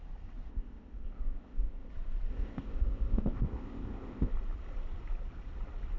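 Muddy storm runoff rushing over and around a red dome-shaped drain grate, a steady water noise with a low rumble underneath. A few sharp taps come in the middle.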